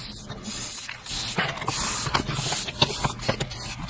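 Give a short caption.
Adhesive-backed magnetic build mat being peeled off an Ender 3 Pro's heated aluminium bed, warmed to about 41 °C to loosen the glue: a run of irregular soft crackles and ticks as the mat comes away.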